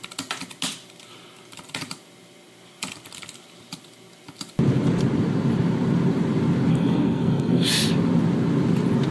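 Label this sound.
keyboard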